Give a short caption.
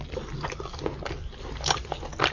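Close-miked biting and chewing of fried cream cheese balls, their crust crunching in many quick, crisp bites.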